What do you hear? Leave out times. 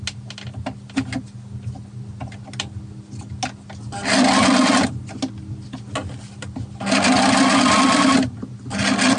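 White domestic electric sewing machine stitching through felt.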